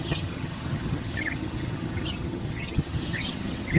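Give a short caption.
Small birds chirping outdoors.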